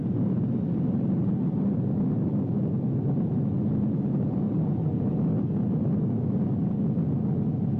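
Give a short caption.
Steady, loud rumbling roar of an atomic-bomb blast on an old film soundtrack, running on without separate bangs.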